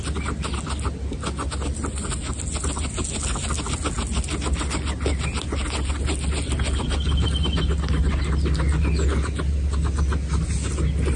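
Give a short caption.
Guinea pigs chewing fresh grass: fast, faint crunching and nibbling clicks.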